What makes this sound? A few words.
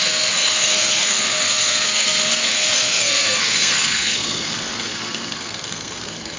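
angle grinder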